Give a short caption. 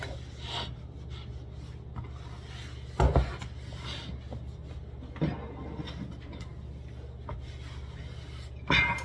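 Kitchen clean-up.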